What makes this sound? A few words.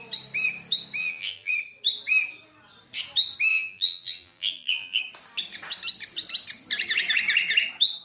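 bulbul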